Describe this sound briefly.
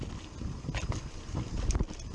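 Mountain bike rolling fast down a rough dirt trail: tyres crunching over loose dirt and stones.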